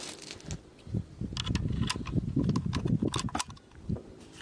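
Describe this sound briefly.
SKS rifle being loaded by hand through its open action: cartridges clicking and clinking against the steel receiver and fixed magazine as they are thumbed in one by one. Sharp metallic clicks with a brief high ring recur irregularly.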